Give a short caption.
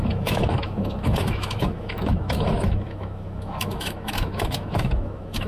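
Irregular knocks, clicks and rattles of things being handled and moved about inside a car, over a steady low hum.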